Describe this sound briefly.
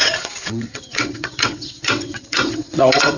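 Hand tools working the bolts of a tractor rotavator's tiller blades.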